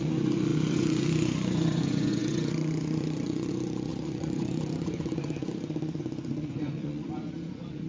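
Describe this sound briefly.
Vintage Vespa scooter's two-stroke engine running steadily under way.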